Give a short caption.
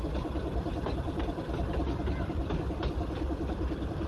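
Narrow-gauge steam train running along the track.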